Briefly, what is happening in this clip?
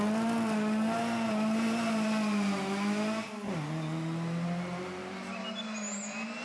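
Lada rally car's four-cylinder engine accelerating hard out of a corner, its pitch climbing.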